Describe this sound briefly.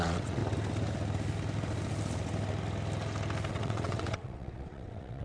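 Low-flying catch helicopter passing close.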